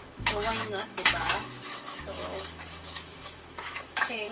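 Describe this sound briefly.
A metal spoon stirs and scrapes a thick red paste across the bottom of a stainless steel pan, with the oil sizzling underneath.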